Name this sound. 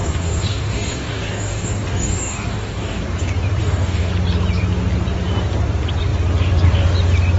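trolling motor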